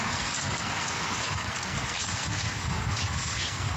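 A pit bull hanging on a rope tug hung from a tree, tugging: faint uneven low grunting that swells in the second half, with scattered short clicks and rustles from the rope and her paws on the grass.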